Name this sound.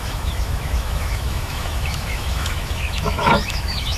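wind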